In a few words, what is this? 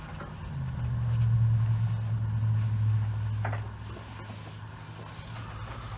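rumble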